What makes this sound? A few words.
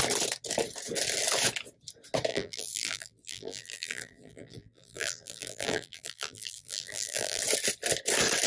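plastic packaging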